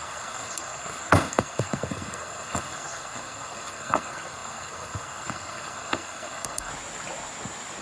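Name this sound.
wood breaking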